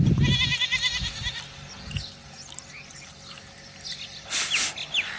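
A high, quavering bleat beginning about half a second in and lasting about a second, over a brief low rumble. Two short, falling chirps come near the end.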